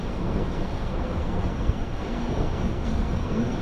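JR Shikoku 5000 series electric train heard from inside the car while running: a steady rumble of wheels and running gear, with a faint high whine from its Toshiba IGBT inverter drive that rises a little near the end.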